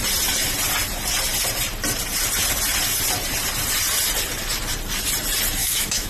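Thin filo pastry sheets rustling and crinkling faintly as they are handled and laid into a round baking tin.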